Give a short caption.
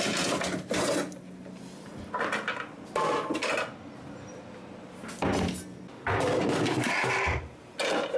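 Groceries being handled on a kitchen counter.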